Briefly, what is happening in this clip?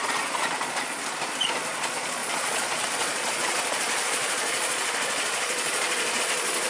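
Miniature railway train running along the track, heard from one of its carriages.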